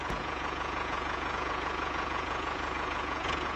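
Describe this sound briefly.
Tractor engine running steadily.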